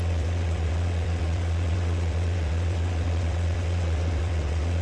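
Light single-engine propeller aircraft's engine and propeller heard from inside the cabin in flight: a loud, steady, low drone with no change in pitch.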